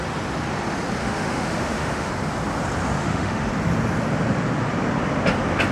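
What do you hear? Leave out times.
Street noise from trams and traffic.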